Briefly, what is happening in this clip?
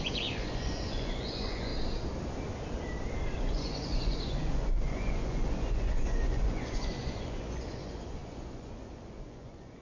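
Wild birds singing and calling outdoors.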